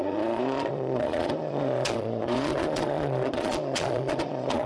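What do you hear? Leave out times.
Car engine revved hard again and again through a loud aftermarket exhaust, the pitch sweeping up and falling back several times. Sharp pops and cracks come from the exhaust between and during the revs.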